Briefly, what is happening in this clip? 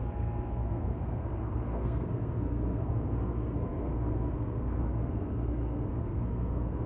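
Electric train running, heard from inside the carriage: a steady low rumble of the wheels on the rails.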